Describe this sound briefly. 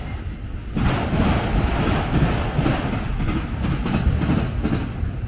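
Freight train of autorack cars rolling past, steel wheels running over the rails.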